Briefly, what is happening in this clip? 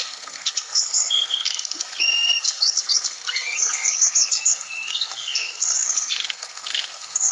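Brown-chested jungle flycatcher singing continuously, a rapid, varied run of high whistles, chirps and short pitch glides, over the steady rush of a flowing stream.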